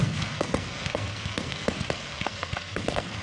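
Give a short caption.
Aerial fireworks going off in a rapid, continuous stream of sharp pops and crackles, with a few deeper booms.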